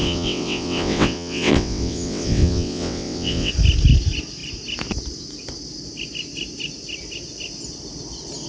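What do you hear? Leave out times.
Outdoor riverside ambience: an insect trilling in three runs of rapid, even pulses. A few sharp clicks come through.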